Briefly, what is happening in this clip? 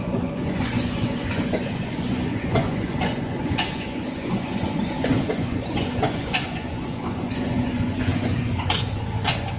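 Automatic cable tie machine at work in a factory, with sharp clicks from the tie gun firing and metal parts being handled, over a steady machine hum.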